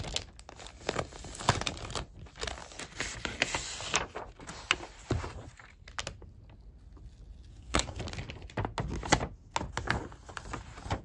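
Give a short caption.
Clear plastic wrapping and paper inserts of a notebook set being handled up close: crinkling and rustling in irregular bursts with small sharp clicks and taps.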